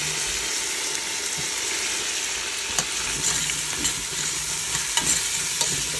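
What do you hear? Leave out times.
Cut potatoes sizzling as they fry in hot oil and curry paste in a stainless steel pot.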